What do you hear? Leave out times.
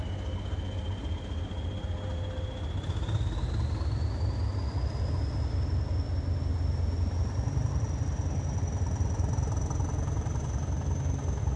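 Hastings diesel-electric multiple unit 1001 pulling away under power, its English Electric diesel engine giving a heavy low rumble.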